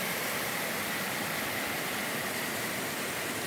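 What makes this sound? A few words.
spillway water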